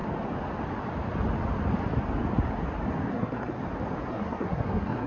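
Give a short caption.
Steady outdoor street ambience: a constant low rumble with no distinct events.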